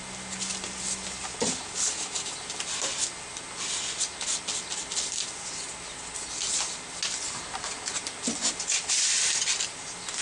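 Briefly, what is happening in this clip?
Paper and card being handled and pressed down by hand.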